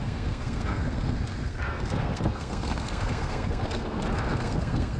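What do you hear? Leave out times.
Wind buffeting the microphone of a rider's camera on a mountain bike descending a rocky dirt trail, with the tyres running over loose gravel and the bike rattling.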